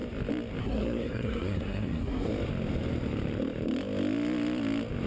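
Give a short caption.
Dirt bike engine running hard along a rough trail, its pitch repeatedly rising and falling as the throttle is opened and closed, with several brief drops in revs.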